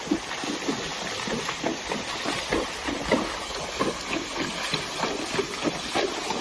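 A horse's hooves splashing through shallow creek water at a brisk gait, a steady rhythm of splashes several times a second.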